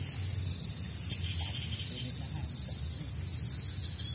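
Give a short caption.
Insects, crickets or cicadas, keep up a steady high-pitched drone, over a low steady rumble.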